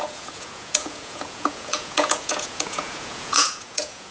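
Scattered light metallic clicks and taps, about seven, from hands and a tool working on a Puch Maxi moped engine's crankshaft end and casing. The loudest click comes about three and a half seconds in.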